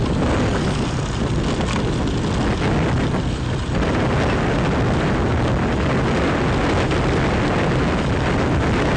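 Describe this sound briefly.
Steady wind rush buffeting the microphone of a camera on a moving motorbike, heaviest in the low end, with the motorbike's running and road noise beneath.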